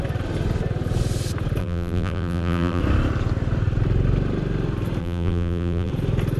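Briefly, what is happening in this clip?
Small motorbike's engine running at low speed while the bike rides over a rough road of loose broken rock, with clicks and knocks from the stones under the tyres.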